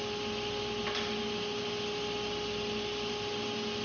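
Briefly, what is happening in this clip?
Sliding table saw running with a steady whine, its blade cutting through wood.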